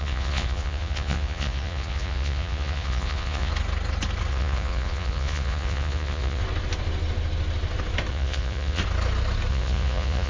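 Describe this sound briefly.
Engine of a heavily laden log truck running steadily with a deep rumble as the truck crawls through soft mud. Scattered sharp clicks and cracks come and go throughout.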